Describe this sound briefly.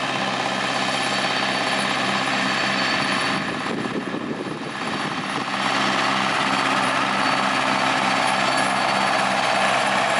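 Allis-Chalmers ED40 tractor's four-cylinder diesel engine running steadily as it pulls a Lely Cock Pheasant hay turner through cut hay, growing louder as it comes closer.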